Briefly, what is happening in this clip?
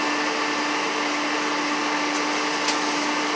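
A steady mechanical whir with a constant hum, unchanging throughout.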